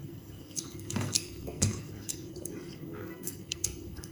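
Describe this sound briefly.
Toddler chewing grapes: wet mouth sounds and lip smacks.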